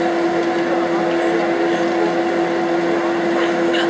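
A steady mechanical hum at one constant pitch, with no change in level.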